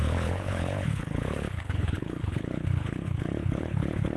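Motorcycle engine running at low revs. From about two seconds in its note pulses fast and evenly.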